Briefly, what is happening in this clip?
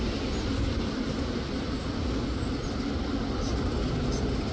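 Wind buffeting the microphone: an uneven low rumble over a steady hiss.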